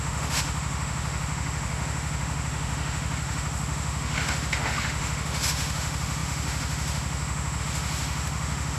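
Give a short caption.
A steady, low, rapidly pulsing mechanical drone, like a small engine running, with a thin high whine over it and a few sharp clicks.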